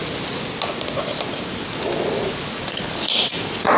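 Small scissors snipping crochet yarn: a few faint ticks of handling, then a quick cluster of sharp blade clicks about three seconds in.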